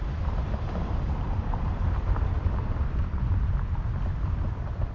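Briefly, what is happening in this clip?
Steady low rumble of wind buffeting the microphone, with scattered light clicks.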